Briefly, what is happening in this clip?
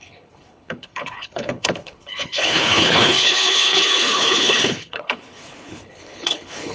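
Screwdriver backing a screw out of a water softener's control valve: a few light clicks as the bit seats.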